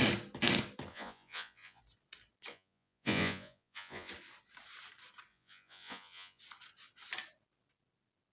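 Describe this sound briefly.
Sheets of paper rustling and sliding as they are handled and fed into the carriage of a Facit manual typewriter, with occasional knocks and clicks from the carriage and platen. The sounds come in uneven bursts with short pauses.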